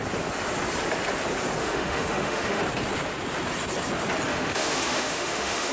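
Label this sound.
steam whistle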